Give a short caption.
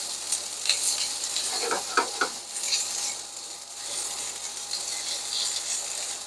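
Sliced yellow onions sizzling in oil in a frying pan as they sweat down, turned with tongs that clack against the pan.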